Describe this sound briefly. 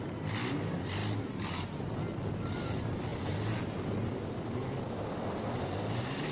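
Demolition derby vans' engines revving up and down over and over as the drivers manoeuvre and ram, with tyres spinning in loose dirt.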